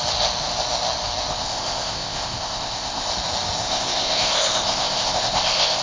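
Steady hiss of static from a Uniden handheld CB radio's speaker.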